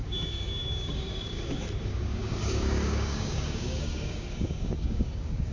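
Road traffic over a steady low rumble, with a motor vehicle's engine swelling as it passes about two and a half seconds in.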